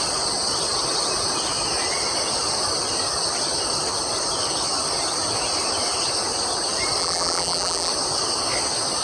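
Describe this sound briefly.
Steady, high-pitched chorus of forest insects droning without a break.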